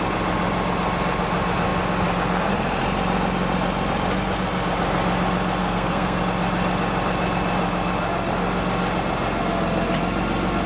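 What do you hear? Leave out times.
John Deere 8430 tractor's six-cylinder diesel engine running steadily.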